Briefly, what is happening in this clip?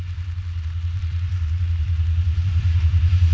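New Mexico Rail Runner Express commuter train, hauled by an MP36PH-3C diesel, approaching: a low, steady diesel rumble that grows steadily louder.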